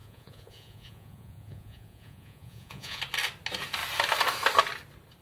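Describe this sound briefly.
Glossy magazine pages being handled and turned: rustling page turns.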